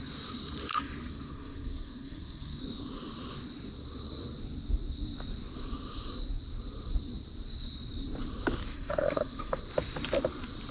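Insects trilling steadily on a high pitch over a low rumble, with one sharp click about a second in and a few light knocks near the end.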